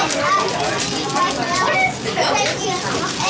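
A group of children chattering and calling out at once, many high voices overlapping with no single speaker clear.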